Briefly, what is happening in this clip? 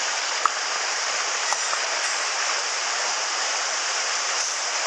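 Mountain headwater stream rushing steadily over boulders and spilling down a small cascade into a pool, with a few faint clicks.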